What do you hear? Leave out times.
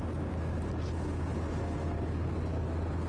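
Airbus A321 cabin noise in the climb after takeoff: the jet engines and airflow make a steady, loud, low drone.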